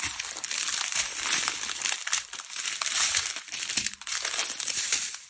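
Strips of small plastic bags filled with diamond-painting resin drills crinkling and crackling continuously as they are handled and pulled out of the kit.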